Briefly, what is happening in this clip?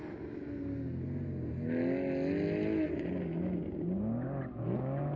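Porsche 996 Carrera 4S flat-six engine revving up and down as the car works through an autocross course, pitch rising and falling again and again, held mostly in first gear. Tire squeal in the turns.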